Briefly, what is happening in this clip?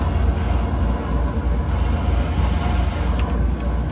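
Steady low machine hum.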